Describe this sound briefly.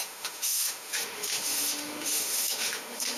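Adhesive contact paper rustling and crackling as it is handled and its backing peeled.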